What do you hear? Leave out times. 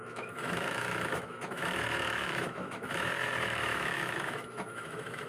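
Industrial sewing machine stitching fabric in short runs.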